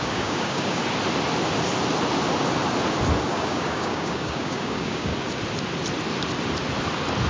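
Steady rush of surf from a rough sea, swelling a little about three seconds in and near the end, with faint scrapes of a knife shaving a wooden stick.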